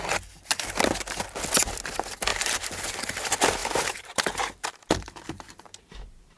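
Cardboard shipping box being opened by hand: flaps pulled back and a boxed package slid out, with scraping, rustling and crackling of cardboard and many small clicks. The handling noise fades about four and a half seconds in.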